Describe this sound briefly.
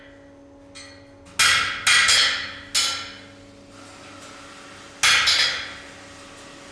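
Hand hammer striking hot steel on a steel-topped bench: about ten sharp blows in groups of two or three with short pauses, each ringing briefly.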